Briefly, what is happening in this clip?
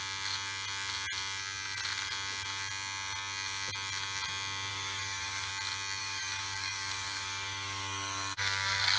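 MANSCAPED Lawn Mower 3.0 battery trimmer buzzing steadily as it runs over beard hair.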